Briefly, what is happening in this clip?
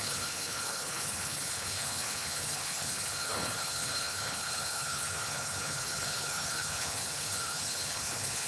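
Biesse Rover 23 CNC woodworking machining center running: a loud, steady rush with a few high whining tones held at constant pitch and a low hum beneath.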